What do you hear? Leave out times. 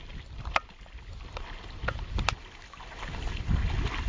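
Wind buffeting the microphone over lake water sounds.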